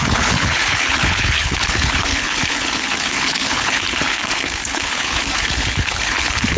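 Handcycle rolling over a rough trail, with a steady scatter of small clicks and crackles from the tyres and frame. Wind buffets the microphone with low rumbling gusts at the start and again near the end.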